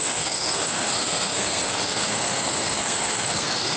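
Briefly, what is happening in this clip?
Insects singing in dense vegetation.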